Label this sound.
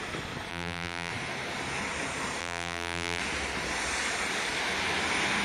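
ambient noise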